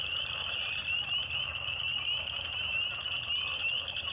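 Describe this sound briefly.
Dense chorus of frogs calling: countless short, high-pitched peeping calls overlapping without pause, over a weaker, lower chattering layer.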